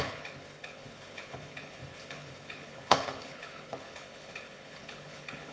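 Small screwdriver driving a tiny screw into a laptop's metal heat-pipe bracket, with two sharp metallic clicks, one near the start and one about three seconds in. Under them runs a faint, even ticking, about three ticks a second.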